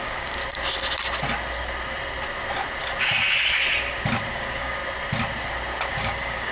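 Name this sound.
bird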